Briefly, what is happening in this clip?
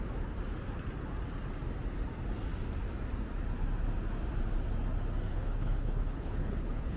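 Road traffic at a city intersection: a steady rumble of cars and buses passing.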